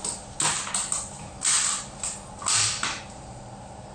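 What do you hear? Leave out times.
Dishes and kitchenware clattering as they are handled at a dish rack.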